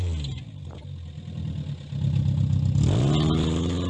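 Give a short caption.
Car engine revving.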